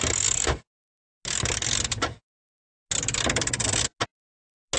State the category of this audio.
Sound effects > Other mechanisms, engines, machines